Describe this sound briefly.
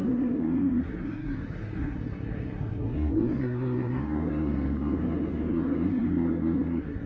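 Motocross bike engine revving as it is ridden hard on a sand track, its pitch climbing and dropping again and again as the throttle opens and closes through the gears.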